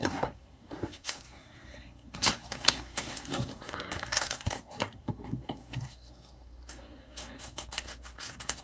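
Plastic-foil wrapper of a Mosaic trading-card pack crinkling and crackling as it is handled, then being cut open with scissors near the end: a run of short crackles and sharp snips.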